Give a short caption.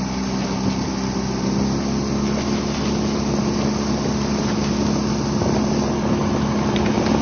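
Small outboard motor of a motorboat running at a steady speed, with a constant drone over water and wind noise.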